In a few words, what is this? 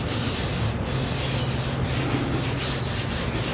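sharpening stone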